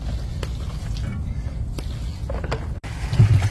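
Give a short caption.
Water trickling and sloshing as it is poured from a clay pot, with a few light knocks of handling.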